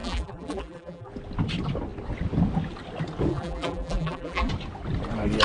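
Wind buffeting the microphone and water around a small fishing boat at sea, with scattered short knocks and clicks on board.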